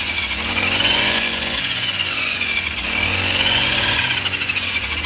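Petrol brush cutter engine running under load as it cuts wheat, its pitch rising and falling every couple of seconds as the blade sweeps through the stalks.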